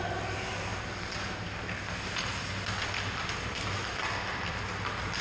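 Ice hockey play on an indoor rink: skates scraping the ice and scattered sharp clacks of sticks and puck, over a steady low hum.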